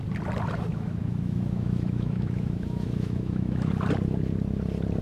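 A steady low drone runs throughout. Over it come a few brief swishing rustles, about half a second in and again near the end, as someone wades through rice stalks and muddy paddy water.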